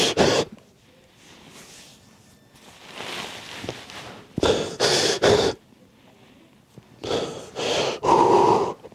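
A man crying: heavy, shaky sobbing breaths and sniffs in several bursts.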